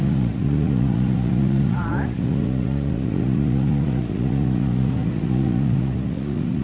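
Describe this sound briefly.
ATV engine revving hard and unevenly under heavy load as the quad spins its tyres through a deep mud hole, the pitch rising and falling with the throttle.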